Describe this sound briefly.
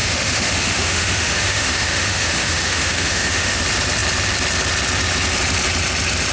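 Performance V8 engine running steadily on a run stand.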